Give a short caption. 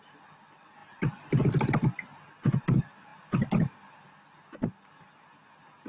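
Typing on a computer keyboard: irregular clusters of key taps with short pauses between them.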